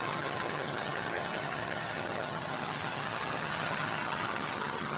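Land Rover's engine running at low revs as it rolls slowly past close by at walking pace.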